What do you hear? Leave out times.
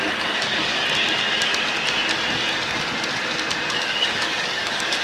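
Model railway box wagons rolling past, their wheels clicking rapidly over the rail joints.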